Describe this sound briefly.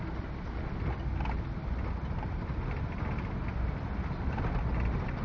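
Vehicle driving on a gravel road, heard from inside the cab: a steady low road rumble with tyres crunching over loose gravel and frequent sharp clicks and rattles.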